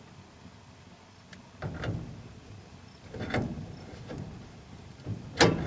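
A heavy brake drum and hub being worked onto a truck's rear axle spindle, giving a few metal scrapes and clunks as it slides on, the loudest clunk near the end.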